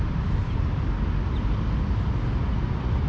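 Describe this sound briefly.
Steady low rumble of road traffic.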